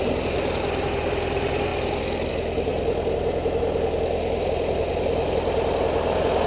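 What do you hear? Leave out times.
BMW F800GS's parallel-twin engine idling steadily with the bike standing still.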